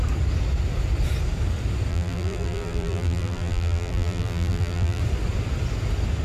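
Steady outdoor background noise with a low rumble underneath, and a faint brief click or chirp about one and a half seconds in.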